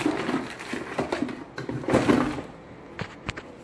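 A spoon stirring and scraping through wet cooked collard greens in the Instant Pot's stainless steel inner pot, in irregular strokes that die down after about two and a half seconds, followed by a couple of light clicks.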